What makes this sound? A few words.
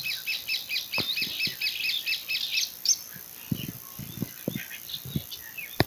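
outdoor ambience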